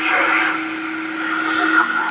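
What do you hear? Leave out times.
President Grant SSB CB radio's speaker playing what it receives: hiss with faint, thin voices from the channel over a steady low hum.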